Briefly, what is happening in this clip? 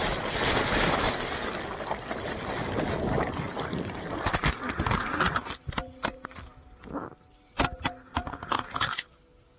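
Turbulent river water rushing and churning around a camera held underwater in a fast current, heard through the camera's own submerged microphone as a loud, dense, muffled rush.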